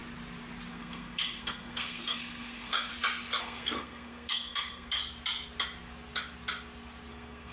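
Metal clamping fixture of a waterproof sock tester being handled: a run of about a dozen sharp clicks and knocks starting about a second in, over a steady low hum. A short hiss comes a little under two seconds in.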